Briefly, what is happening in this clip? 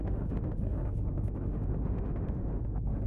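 Wind buffeting a smartphone microphone on the open deck of a moving river cruise ship: a steady, loud, low buffeting noise with constant flutter.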